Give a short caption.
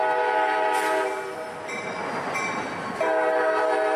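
A CSX freight locomotive sounds its multi-chime air horn in four long blasts.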